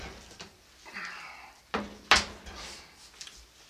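Hard plastic and metal knocks and a short scrape as a multi-wire soap loaf cutter's metal frame is handled and set down onto its plastic slotted base, with the loudest knock a little over two seconds in.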